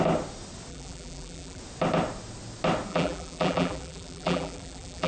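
A distant wooden beam creaking in a series of short creaks, some in quick pairs, each dying away with a short echoing tail.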